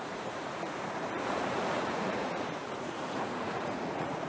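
Steady rushing hiss of water jets from water cannons spraying in arcs over the water, swelling slightly about two seconds in.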